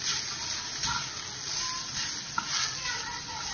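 Minced chicken sizzling in a frying pan as a silicone spatula stirs and scrapes through it in repeated strokes.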